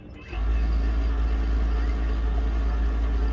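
Industrial overlock (serger) sewing machine starting about half a second in and running steadily at speed, stitching an edge with a strong low motor hum.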